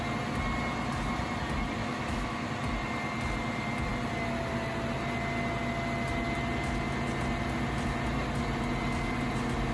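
Combination sewer jetting and vacuum truck running at work over a manhole: a steady, loud machine drone with a high whine that rises slightly at the start and then holds.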